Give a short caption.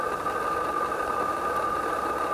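A steady, unchanging hum with a constant mid-pitched tone and no bird calls.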